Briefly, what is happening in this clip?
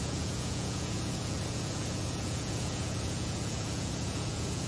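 A seaplane's engine and propeller running steadily in flight, heard from inside the cabin as an unbroken low drone.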